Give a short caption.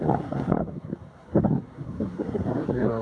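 Gusting wind buffeting the phone's microphone in short irregular blasts, over the wash of sea waves breaking on the rocks.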